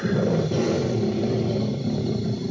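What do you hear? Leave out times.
Elephant call.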